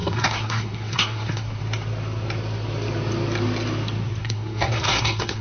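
Steel spoon stirring a thin liquid in a stainless steel pot, with scattered clinks of metal against the pot and light sloshing. A steady low hum runs underneath.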